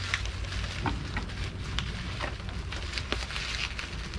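Plastic packing wrap crinkling and crackling in quick, irregular clicks as it is handled and pulled off a small ceramic pot.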